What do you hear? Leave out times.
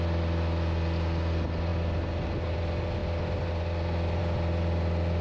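Isuzu NPR 115 six-wheel truck's diesel engine running steadily under load as the truck reverses slowly into a field through soft sand, heard close from outside the cab.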